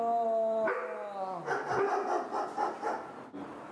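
A drawn-out yawning vocal sound, falling slowly in pitch, ends about a second in. It is followed by a run of short dog barks and yelps.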